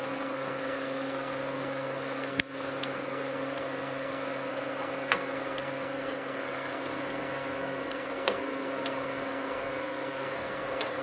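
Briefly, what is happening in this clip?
Motor-driven cam mechanism of an automaton puppet running, giving a steady low hum with a fixed drone.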